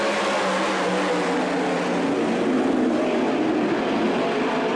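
A pack of winged sprint cars' 410 V8 racing engines running hard on a dirt oval. Several engine notes overlap, their pitches sliding up and down as the cars throttle through the turns.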